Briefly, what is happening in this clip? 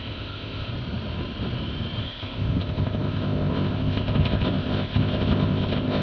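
Motorcycle engine and wind rush heard from the rider's own bike as it accelerates from about 25 km/h to road speed.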